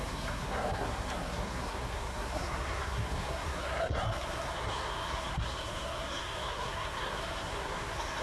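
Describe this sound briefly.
Rake of loaded TEA bogie tank wagons being shunted slowly over the track.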